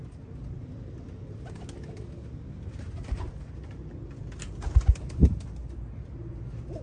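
Domestic pigeons cooing softly, the calls coming near the end, over a steady low background. Three heavy thumps, the loudest sounds here, come about five seconds in.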